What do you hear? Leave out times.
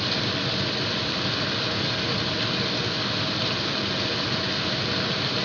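Chicken curry sauce simmering in a wok over a gas burner, a steady bubbling and sizzling.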